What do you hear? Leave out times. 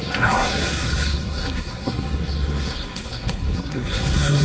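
Open-air background: faint voices of people talking at a distance over a steady low rumble, with a few scattered light knocks.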